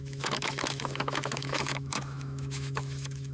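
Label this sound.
handling noise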